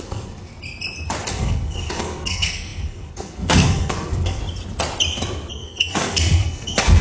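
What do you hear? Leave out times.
Badminton doubles rally.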